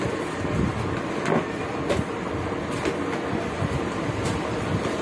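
A plastic tea table's moulded top is pressed and settled onto its legs, giving one sharp plastic knock about a second in and a few fainter taps, over a steady background hum.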